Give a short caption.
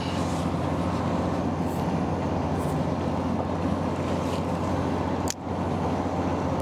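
A fishing boat's machinery running with a steady low drone, an even hum that holds unchanged throughout.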